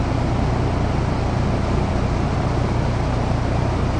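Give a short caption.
2015 Rheem Classic Plus heat pump outdoor unit starting up: two sharp clicks.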